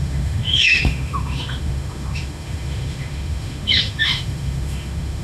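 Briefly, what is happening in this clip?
Indian ringneck parakeet giving a few short, high calls.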